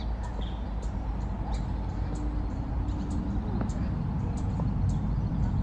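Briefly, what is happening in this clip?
Shallow water with small splashes from a Townsend's warbler bathing and fluttering its wings, under many short, high bird chips.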